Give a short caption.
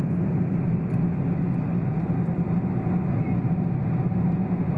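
Steady cabin noise of a Boeing 747-400 in flight: a low drone of engines and airflow heard inside the passenger cabin.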